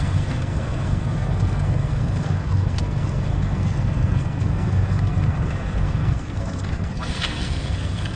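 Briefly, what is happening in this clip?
Wind buffeting the microphone on a small open boat on the water.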